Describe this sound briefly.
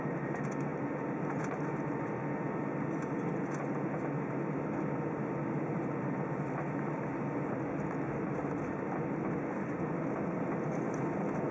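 Steady cabin noise inside an Airbus A320 as it taxis, the engines at idle and the air conditioning blending into an even rush, with a faint steady tone running through it.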